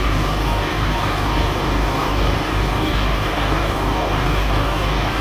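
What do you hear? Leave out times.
Boat engine running steadily while the boat is under way at sea: a constant low, evenly pulsing hum with several steady tones above it.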